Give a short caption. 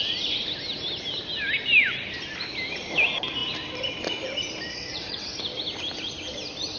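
Forest chorus of birds and insects chirping and trilling in high, rapid pulses.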